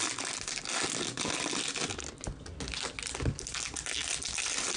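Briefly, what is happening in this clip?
Foil trading card pack wrappers crinkling in repeated bursts as the packs are handled and torn open.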